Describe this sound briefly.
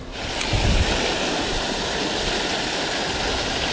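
Steady rush of water spilling through the closed gates of a river lock and falling into the lock chamber.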